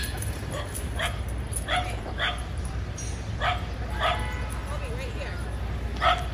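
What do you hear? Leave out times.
A small dog barking repeatedly in short, high-pitched barks, several coming in quick pairs, over a steady low city rumble.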